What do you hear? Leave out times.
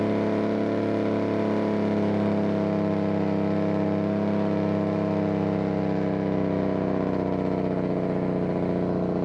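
Heavy truck's diesel engine running on its engine brake, holding the loaded truck back on a steep downhill grade. A loud, steady sound.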